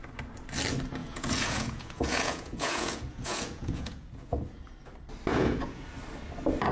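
A tool levering at the lid of a metal paint tin, making several short scrapes and clicks against the rim as the lid is worked loose.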